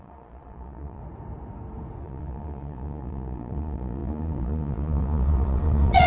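ЭП20 electric locomotive hauling a passenger train on approach, the low rumble of the train on the rails growing steadily louder. About six seconds in there is one short, high-pitched horn blast.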